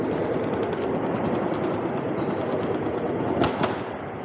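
Steady crackling rumble of movement and handling noise from a hand-held camera carried at walking pace, with a couple of sharp clicks about three and a half seconds in.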